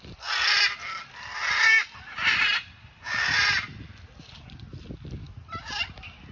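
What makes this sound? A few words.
macaw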